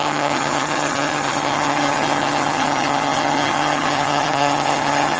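Electric juicer-blender motor running steadily at one speed, a constant pitched hum, as it blends a milk, coffee and ice-cream mix.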